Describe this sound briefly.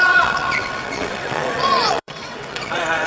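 Players shouting and calling during a five-a-side football game, with thuds of the ball being kicked on the hard court.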